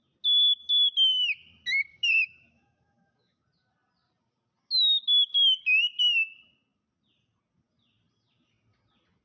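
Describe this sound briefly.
Oriental magpie-robin singing.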